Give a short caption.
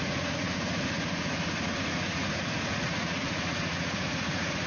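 Large sawmill band saw running and cutting lengthwise through a dry tamarind log: a steady, loud mix of the machine's motor tone and the blade's hiss through the wood.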